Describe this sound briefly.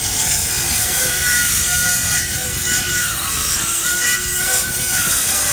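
Reciprocating saw (Sawzall) cutting through hardwood, its motor pitch wavering up and down as the blade loads and frees in the cut.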